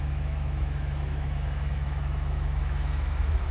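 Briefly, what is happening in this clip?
Hino dump truck's diesel engine running under load as the truck drives along a rough dirt track.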